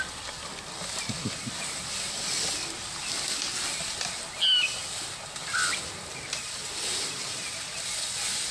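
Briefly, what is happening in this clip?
Short, scattered bird chirps and whistles.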